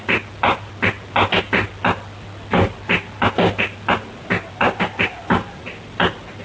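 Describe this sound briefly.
Tap shoes striking a hard floor in hoofing (rhythm tap) footwork.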